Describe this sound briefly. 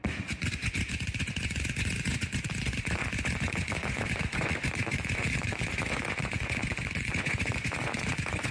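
Fireworks cakes firing.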